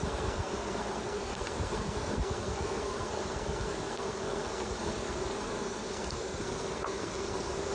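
Dense mass of honeybees buzzing around an open, crowded hive: a steady, even hum. A single sharp click sounds about six and a half seconds in.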